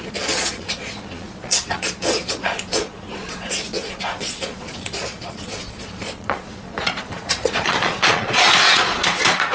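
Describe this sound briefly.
Close-up eating sounds from a woman eating braised chicken by hand: chewing and lip smacks, with sharp clicks and crackles as meat is pulled from the bone.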